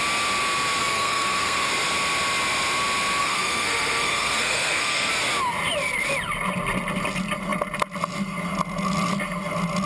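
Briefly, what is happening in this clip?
Supercharged V8 engine of a competition pulling tractor running at low revs.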